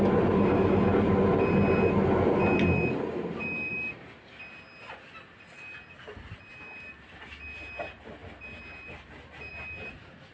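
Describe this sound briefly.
Home-built cassava chip slicer driven by an electric motor and belt-driven flywheel, running loudly.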